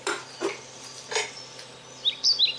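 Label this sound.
frying food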